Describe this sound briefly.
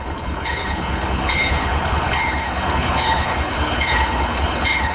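Diesel locomotive air horn blowing a series of blasts for a grade crossing.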